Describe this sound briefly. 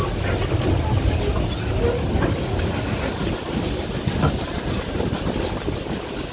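Puffing Billy narrow-gauge steam train carriage rolling along the track: a steady rumble and rattle of wheels on rails heard from aboard.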